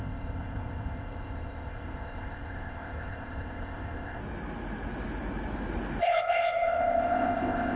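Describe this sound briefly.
Freight train approaching through a station.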